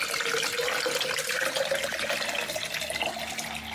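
Water pouring in a steady stream from a plastic gallon jug into a container. The pitch rises slowly as the container fills, and the pour eases off near the end.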